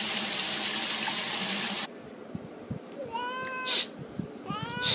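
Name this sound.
cat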